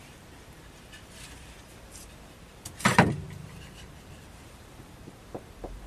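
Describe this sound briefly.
Pieces of wood handled and knocked.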